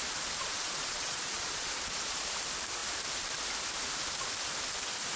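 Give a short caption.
Steady rain falling, an even hiss with no thunder and no single drops standing out.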